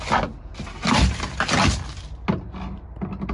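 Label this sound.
car tailgate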